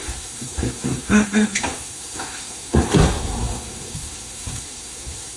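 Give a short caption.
Kitchen handling sounds: a few scattered knocks and clicks of utensils, containers or cupboard doors being moved and set down.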